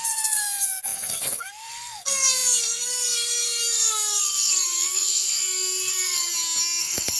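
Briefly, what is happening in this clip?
Dremel-style rotary tool with a small abrasive disc grinding through the protruding end of a metal stud: a high-pitched motor whine that sinks in pitch as the disc bears on the metal.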